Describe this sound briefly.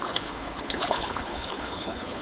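River current rushing and sloshing right beside the microphone, with scattered small splashes and clicks.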